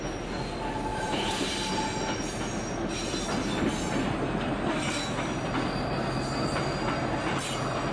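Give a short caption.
Passenger coaches rolling slowly past on the rails, with the wheels squealing on and off in high thin tones over a steady rumble and intermittent clicks from the rail joints.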